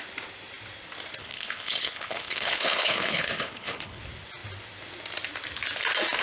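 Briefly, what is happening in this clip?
Foil baseball-card pack being torn open and crinkled by hand, in three bursts of rustling crinkle with short sharp ticks.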